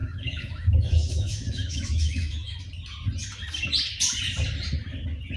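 Budgerigars chirping in a wooden nest box: many short, high chirps, loudest about four seconds in, over low uneven rumbling and thumps.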